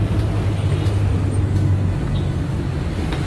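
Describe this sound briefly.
Steady low rumble of road traffic with a droning engine hum, and a few faint clicks of footsteps on concrete steps.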